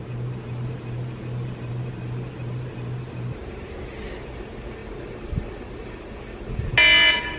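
A faint low hum pulsing about twice a second, which stops before halfway. About six and a half seconds in, a smartphone alarm starts ringing with a loud, repeating pitched tone.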